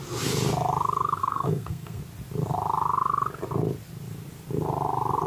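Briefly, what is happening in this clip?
A hairless cat purring while being stroked.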